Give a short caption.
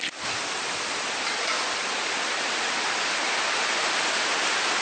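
Whole bananas deep-frying in hot oil in an iron kadhai.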